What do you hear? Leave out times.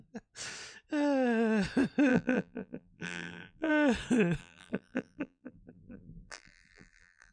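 A man laughing hard into a close microphone, without words.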